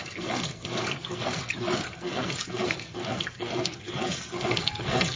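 Brastemp Clean BWC11 top-loading washing machine agitating during a rinse: water sloshing and churning with the clothes as the agitator swings back and forth, in a steady repeating rhythm.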